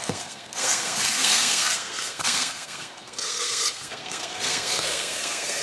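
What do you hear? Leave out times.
Utility knife blade cutting through a thick foam slab, with a series of rough scraping and rubbing strokes as grooves are carved into the foam.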